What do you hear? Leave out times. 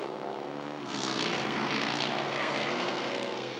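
Several speedway motorcycles racing round the track, their single-cylinder engines running together in a steady drone.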